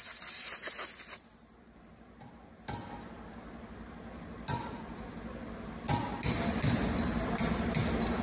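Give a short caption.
Steel clutch gearbox parts clinking and knocking together as a clutch piston plate is handled over its drum.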